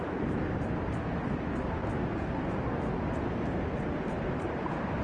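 Waterfall water pouring, a loud, steady rush of noise.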